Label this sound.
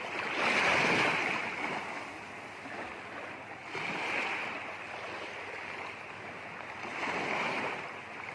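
waves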